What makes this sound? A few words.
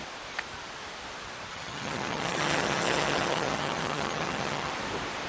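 surf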